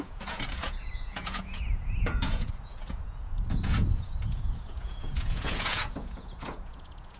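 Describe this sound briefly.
Water poured from a watering can into a plastic bottle sunk in a potato tub.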